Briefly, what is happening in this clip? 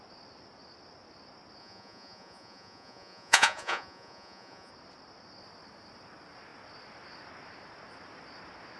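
Crickets chirping steadily.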